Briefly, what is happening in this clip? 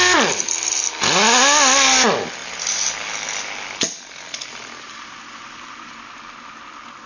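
Sioux (Snap-on) 897HP 6-inch air palm sander running free: the pneumatic motor spins up with an air hiss and a rising whine.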